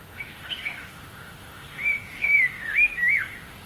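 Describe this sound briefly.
Birdsong.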